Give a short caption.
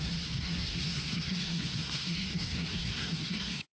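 Model railway freight train of flatcars rolling past on the track.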